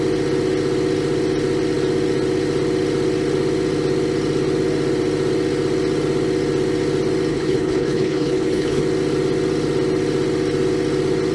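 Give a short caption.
A steady, unchanging hum with several held tones, with no breaks or changes.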